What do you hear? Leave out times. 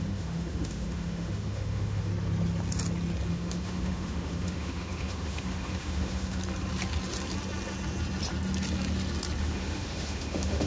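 Traxxas TRX-4 scale RC crawler driving over leaf litter: a low motor and gear hum with crackling and crunching of its tyres on dry leaves and twigs.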